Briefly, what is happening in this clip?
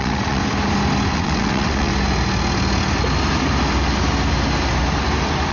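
Case 580 Super backhoe loader's diesel engine running steadily while the backhoe arm digs.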